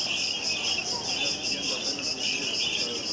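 Loud chorus of summer insects chirring with a fast, even pulsing rhythm, over a faint murmur of a walking crowd.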